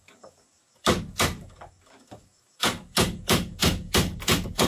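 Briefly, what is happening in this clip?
Hammer driving nails into wooden railing slats.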